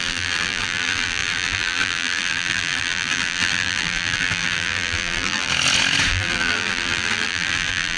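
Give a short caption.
Off-road motorcycle engine heard from the bike the camera is mounted on, rising and falling with the throttle while riding a dirt trail, with wind noise on the microphone.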